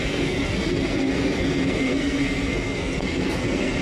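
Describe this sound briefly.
Southeastern Class 707 electric multiple unit, two units coupled, arriving at a platform.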